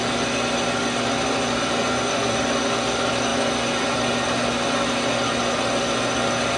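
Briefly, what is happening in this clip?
Metal lathe running steadily with its chuck spinning: an even machine whine made of several steady tones over a noisy hum.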